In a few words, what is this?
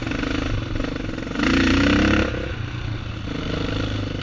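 dirt bike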